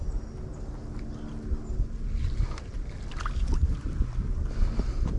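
Wind rumbling on the microphone, with a faint steady hum that fades out about one and a half seconds in, and a few small clicks and handling sounds.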